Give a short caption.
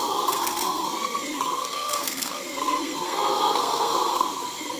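Red howler monkeys howling: a steady, rough, droning roar that dips briefly a couple of times.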